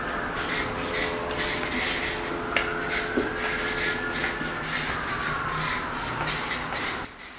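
Felt-tip marker writing on flip-chart paper: quick scratchy strokes with a thin squeak that slides up and then down in pitch, stopping about six and a half seconds in.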